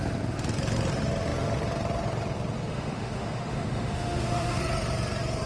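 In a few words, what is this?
go-kart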